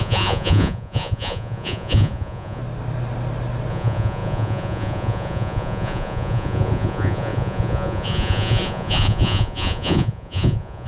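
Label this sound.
drill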